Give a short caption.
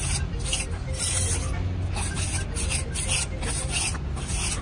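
Steel trowel scraping and rubbing over wet cement on the inside walls of a cast cement planter, in many short repeated strokes.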